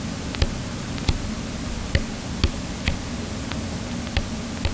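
Sony a7R III camera's control dial turned by thumb, clicking through its detents: seven sharp, separate clicks at uneven intervals.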